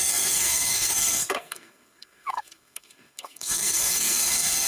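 Electric heat gun blowing hot air onto heat-shrink tubing over soldered wire splices, a steady hiss with a steady high whine. It runs twice for about two seconds each, with a short pause between, and the whine rises briefly as it starts the second time.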